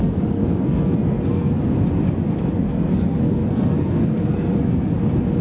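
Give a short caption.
Airbus A320-214 cabin noise on final approach: the engines and airflow over the wing make a steady low roar.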